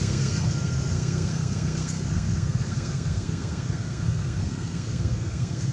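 Steady low engine rumble of a motor vehicle running.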